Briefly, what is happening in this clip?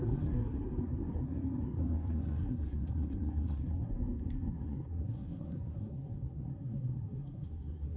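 A car driving on the road: a steady low rumble of engine and tyre noise.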